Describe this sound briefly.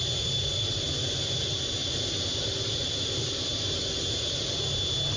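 F/A-18 Hornet's twin jet engines and rushing air heard from inside the cockpit: a steady roar with a constant high whine over it.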